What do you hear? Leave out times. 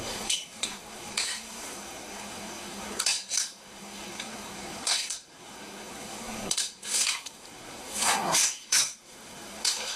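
Metal serving tongs and a spoon clacking and scraping against a metal baking tray, a pot and ceramic plates as food is dished up.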